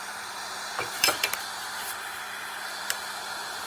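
Light metal clinks of tools being handled at a wood lathe: a cluster of taps a little over a second in and one more about three seconds in, over a steady machine hum.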